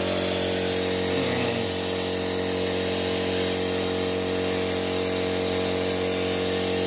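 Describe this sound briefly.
A motor or engine running steadily at one constant speed, a loud even hum with a steady higher tone in it, and a few light knocks over the top.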